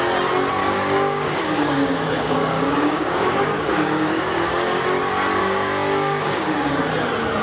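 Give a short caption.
Dodge Charger Hellcat's supercharged V8 revving hard during a burnout.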